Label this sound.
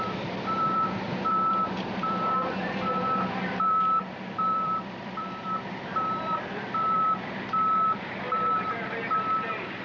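reversing alarm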